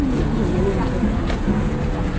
Václavské náměstí, Prag, Tschechische Republik - Václavské náměstí, Praha - thajská masáž promotion
Václavské náměstí, Praha - thajská masáž promotion. Some guy in a Santa Claus costume promoting for "thajská masáž" in several different languages. [I used Olympus LS-11 with external binaural microphones Soundman OKM II AVPOP A3]
Prague, Czech Republic, 3 December 2010